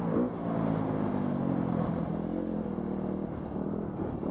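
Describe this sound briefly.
Dirt bike engine revving up and down over and over as the throttle is opened and closed.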